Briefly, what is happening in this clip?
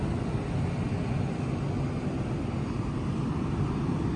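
NJ Transit locomotive and multilevel coaches rolling slowly past a platform: a steady, loud low rumble of the running gear on the rails.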